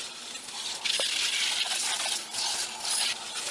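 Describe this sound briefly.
Garden hose spray nozzle spraying water into plastic buckets, rinsing and refilling animal water containers.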